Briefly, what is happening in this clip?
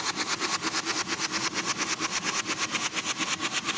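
Street traffic noise.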